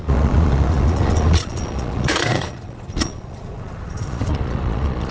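BMX bike rolling on pavement, with a sharp knock about one and a half seconds in and a louder metallic slam just after two seconds, as from the bike landing or hitting an obstacle. Another knock follows, then the rolling builds again near the end.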